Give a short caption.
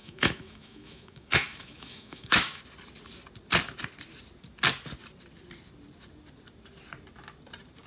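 A deck of oracle cards being shuffled by hand: three loud shuffling bursts.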